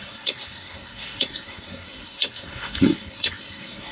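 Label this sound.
countdown timer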